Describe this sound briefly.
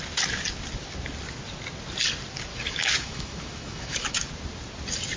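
Raccoons rustling and scratching in dry leaf litter as they forage.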